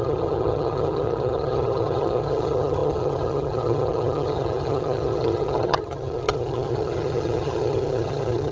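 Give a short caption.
Steady wind and tyre-on-road noise on a handlebar-mounted camera's microphone while a bicycle is ridden along a paved street.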